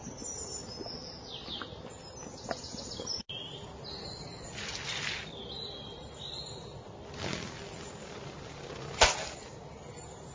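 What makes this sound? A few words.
birds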